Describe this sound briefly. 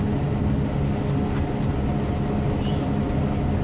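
A Scania OmniCity city bus heard from inside while driving: its Scania DC9 five-cylinder diesel and ZF 4HP 502 automatic gearbox running under way over a steady rush of road noise.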